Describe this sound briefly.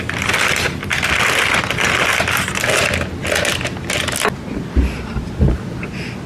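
Parchment paper crinkling and rustling under a drinking glass as cookie dough is rolled out between the sheets, with many small crackles.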